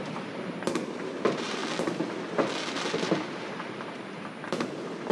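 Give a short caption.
Fireworks going off all around.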